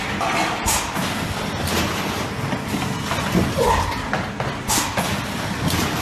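Fully automatic PET stretch blow molding machine running: a steady mechanical din with knocks, and two short sharp bursts about four seconds apart as it cycles.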